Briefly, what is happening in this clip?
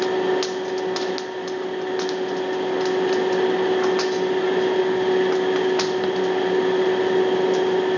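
Metal wok ladle knocking and scraping against a wok as noodles are stir-fried over a charcoal stove, with irregular sharp clanks.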